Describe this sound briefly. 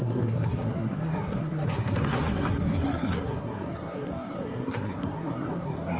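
Ford Bronco Badlands engine accelerating hard on a dirt course.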